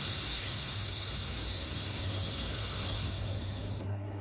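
A loud hiss that starts suddenly, fades slowly, and cuts off about four seconds in, over a steady low hum.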